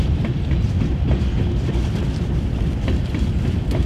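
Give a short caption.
Empty covered hopper cars of a freight train rolling past: a steady low rumble of steel wheels on the rails, with a continual clickety-clack of wheels clicking over the track.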